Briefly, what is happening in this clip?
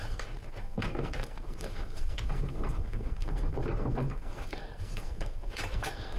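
Steel putty knife being worked and pried into a glued wooden chair joint, where the leg is stuck to the seat with polyurethane construction adhesive: irregular scraping and sharp clicks of blade on wood, with the wooden chair knocking and creaking as it is pried.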